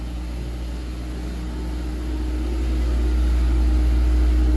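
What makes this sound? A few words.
machine hum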